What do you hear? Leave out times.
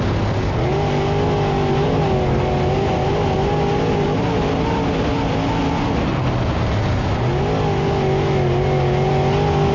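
Dirt late model V8 race engines at racing speed, the engine note climbing on each straight and dropping off into the turns, over and over.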